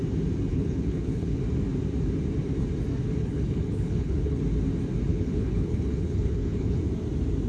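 Airliner cabin noise in flight: the engines and rushing air make a steady, deep rumble with no change throughout.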